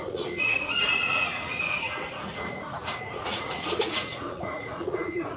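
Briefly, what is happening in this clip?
A flock of pigeons on a corrugated metal roof: bursts of wing flapping and sharp clicks.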